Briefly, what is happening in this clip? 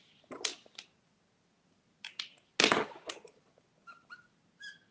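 Felt-tip marker strokes rubbing quickly across paper.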